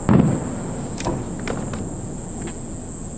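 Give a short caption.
Aerial fireworks shells bursting.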